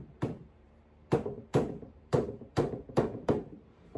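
Hammer driving small nails into the back panel of a particleboard shelf box: about nine sharp knocks, two, a short pause, then a steady run of six and one lighter blow near the end.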